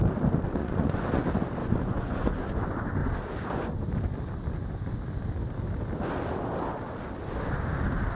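Strong sea breeze buffeting the microphone: a loud, rushing wind noise with no tones, easing a little around the middle and then gusting up again.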